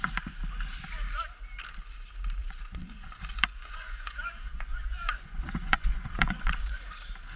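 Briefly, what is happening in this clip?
Ice hockey skates scraping and carving on an outdoor rink, with many sharp clacks of sticks and puck throughout, and high children's voices calling among the players.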